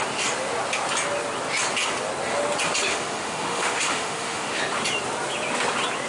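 Wooden beehive frames being worked loose by hand in a hive box: a run of sharp clicks and knocks, often in close pairs, with bees buzzing faintly underneath.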